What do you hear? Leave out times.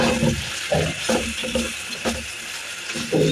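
Blue silicone spatula stirring spiced vegetables in a black nonstick wok, a run of short soft scraping strokes over a faint sizzle.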